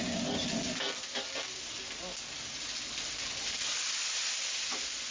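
Chicken and vegetables sizzling in a wok on a gas wok burner while being tossed and stirred with a metal wok ladle, with a few sharp clacks of ladle on wok. A loud low hum under the sizzle drops away about a second in, leaving the high sizzle.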